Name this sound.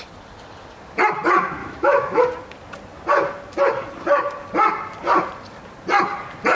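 dog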